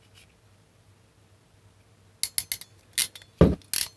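Hand crimping tool working a terminal onto a wire: a run of short, sharp clicks and a couple of heavier clacks, starting about two and a half seconds in after a near-silent start.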